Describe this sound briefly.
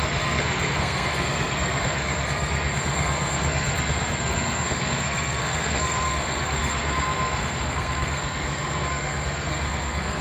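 A train's locomotive running with a steady low hum.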